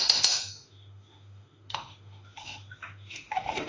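Ghee sizzling and crackling as it melts in a hot iron kadai, with a spoon scraping it across the pan. A loud, busy burst in the first second, then a few shorter, quieter spells.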